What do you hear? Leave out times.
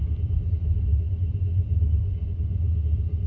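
Steady low rumble of a sleeper passenger train running at speed, heard from inside the compartment, with a faint high steady tone above it.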